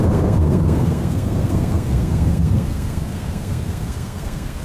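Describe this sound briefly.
Rain falling with low rolling thunder that swells several times.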